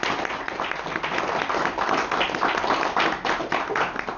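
A small audience clapping, with dense, overlapping hand claps that thin out near the end.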